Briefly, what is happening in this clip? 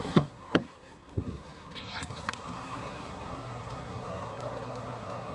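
Handling noises inside a parked car: a few sharp knocks and clicks.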